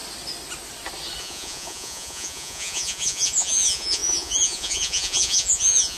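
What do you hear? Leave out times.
Golden-chevroned tanager singing.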